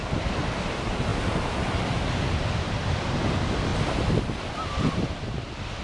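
Small surf on Lake Michigan breaking and washing up onto a sandy shore in a steady wash, with wind rumbling on the microphone.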